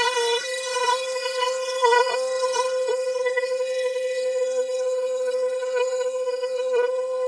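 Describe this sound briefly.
Federal Signal 508 rotating outdoor warning siren sounding a steady, single-pitched tone during its monthly test. Its loudness swells and fades slightly as the horn turns.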